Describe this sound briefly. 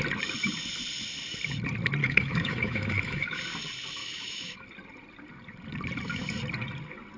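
Scuba exhaust bubbles rushing and bubbling underwater as a diver breathes out through the regulator, in long stretches broken by a few short quieter gaps.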